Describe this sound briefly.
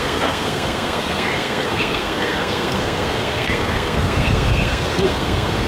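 Honeybees buzzing around an open hive, mixed with wind rumbling on the microphone, with a few faint high chirps.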